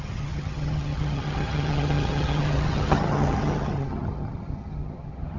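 A car's engine and tyres on a road, growing louder to a peak about halfway through and then fading, with a short sharp loud sound just before the end.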